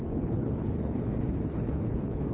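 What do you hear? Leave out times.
KTM 890 Adventure R's parallel-twin engine running as the bike rides along, mixed with wind noise.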